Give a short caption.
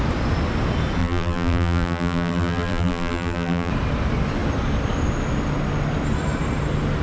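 City street traffic heard from high above: a steady rumble of engines and tyres.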